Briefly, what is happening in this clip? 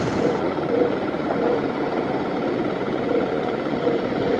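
Steady noise of wind buffeting the phone's microphone.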